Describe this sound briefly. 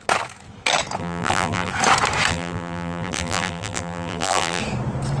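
Hammer blows on a laptop's plastic keyboard deck: a string of sharp cracks and knocks at uneven intervals.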